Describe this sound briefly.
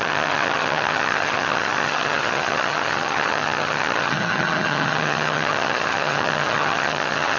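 Heavy summer downpour: a steady, even hiss of rain.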